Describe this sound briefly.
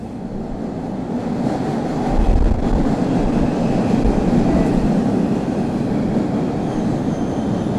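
Running sound of an MBTA Orange Line Hawker Siddeley 01200 series subway car.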